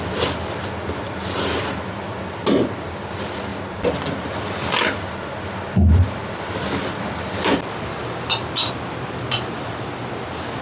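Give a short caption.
Intermittent knocks, clicks and rustles of objects being handled.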